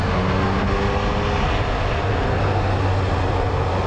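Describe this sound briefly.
Triumph Street Triple R's three-cylinder engine heard from the rider's seat, its pitch rising and falling over and over as the throttle is opened and closed, with wind and road noise underneath.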